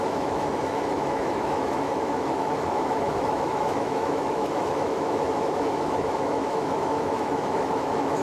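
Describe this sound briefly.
Metre-gauge electric train running steadily, heard from the driver's cab, with a steady whine over the rolling noise.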